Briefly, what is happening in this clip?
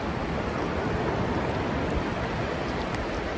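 Small waves breaking and washing steadily over a shallow sandy beach, an even rushing of surf.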